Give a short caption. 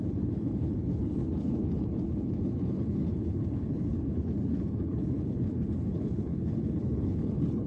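Jet airliner cabin noise during the takeoff roll and climb-out: a loud, steady, low rumble of the engines at takeoff power and the rushing air.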